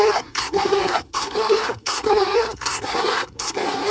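Round chainsaw file rasping across the cutter teeth of a Stihl MS 382 saw chain in about six steady hand strokes, roughly one every three quarters of a second. Each stroke carries a faint metallic squeal, and the file is touching up a tooth that was missed.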